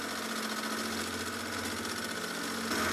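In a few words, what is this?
milling machine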